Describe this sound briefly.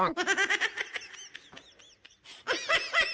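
A drawn-out wavering voice.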